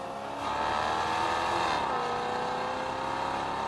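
The Maserati Quattroporte S's 4.2-litre V8 accelerating. Its pitch rises, drops sharply at an upshift about two seconds in, then climbs again in the next gear.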